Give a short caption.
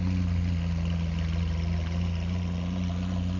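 Lamborghini Aventador SV's V12 running at low speed as the car pulls away.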